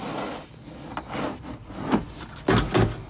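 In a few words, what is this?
condensing unit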